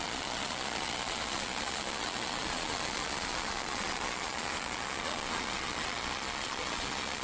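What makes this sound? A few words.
stream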